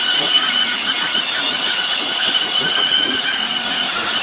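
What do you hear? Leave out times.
Electric rotary polisher running with a steady high whine as its foam pad buffs plexiglass toward a clear, glass-like finish after wet-sanding.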